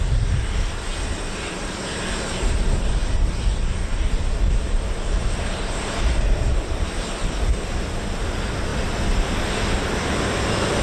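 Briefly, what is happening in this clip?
Jet airliner engine noise: a steady low rumble and hiss.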